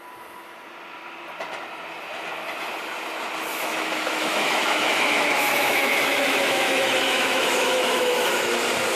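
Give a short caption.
Tobu 10030 series electric train running in and passing close while slowing for a station stop. Its traction motor whine falls steadily in pitch, and the wheels clack over rail joints.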